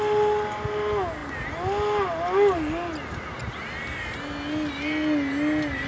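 Electric motor and propeller of a Flite Test Edge 540 foam RC airplane buzzing in flight. A steady tone for about a second, then the pitch wobbles up and down, and it settles to a lower steady tone near the end.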